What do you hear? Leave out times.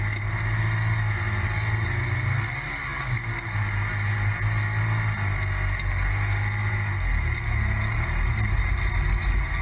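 Polaris RZR Turbo side-by-side under way, its turbocharged engine running loud and steady.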